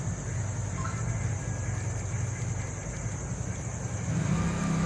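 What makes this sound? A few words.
background hum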